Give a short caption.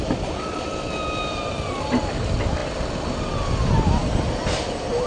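Alpine coaster sled running down its metal tube rails: a steady rumble from the wheels, with several drawn-out squeals from the sled on the track and a few knocks.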